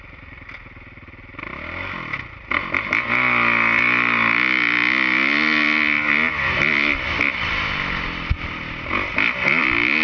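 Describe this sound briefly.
Motocross dirt bike engine during a track lap.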